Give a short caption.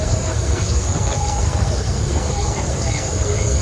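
Outdoor background birdsong: many short, quick chirps from small birds, scattered throughout, over a steady high-pitched hiss and a constant low rumble.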